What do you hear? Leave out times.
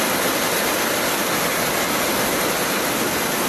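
Heavy rain falling steadily on garden plants and ground, an even hiss.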